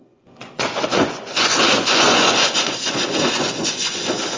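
Dense crackling hiss, full of rapid snaps, as a 2,000-watt laser beam burns into an iPod and the cardboard behind it. It starts suddenly about a second in and stays loud.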